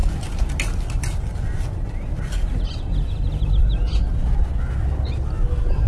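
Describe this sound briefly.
Birds calling now and then over a steady low rumble.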